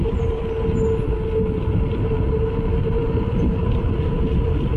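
Riding noise from a mountain bike rolling along a concrete road: wind buffeting the handlebar-mounted camera's microphone and tyre rumble, with a steady hum throughout.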